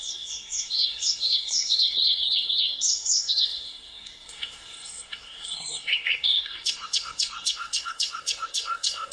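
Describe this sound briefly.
Songbirds singing, one pattern after another with abrupt changes between them.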